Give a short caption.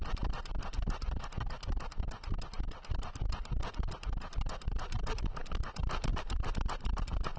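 A horse moving at a quick, steady gait along a paved path, heard from on its back: an even, fast rhythm of hoofbeats and jolts over a loud, continuous low rumble.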